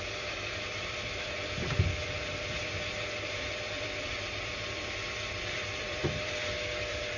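K9000 self-service dog wash running steadily: the hum of its motor with water hissing from the hose as a puppy is washed. Two dull thumps break in, about two and six seconds in.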